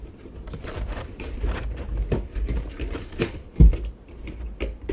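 A cardboard figure box and its packaging being handled on a tabletop: irregular clicks, taps and rustles, with one louder thump about four seconds in.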